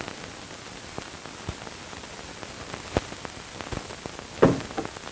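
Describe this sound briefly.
Steady hiss of a 1940 film's old soundtrack.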